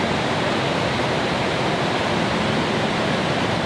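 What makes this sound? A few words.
rushing water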